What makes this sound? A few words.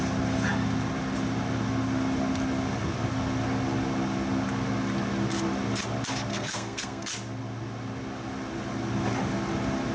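mechanical hum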